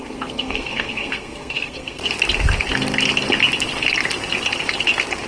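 Battered potato pakora deep-frying in a large pot of hot oil, a dense crackling sizzle that grows busier and louder a little past halfway. There is a low thump near the middle.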